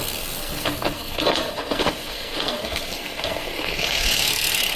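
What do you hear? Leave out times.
Cross-country mountain bikes passing close on a dirt forest trail, the bikes and tyres rattling and clicking over the ground.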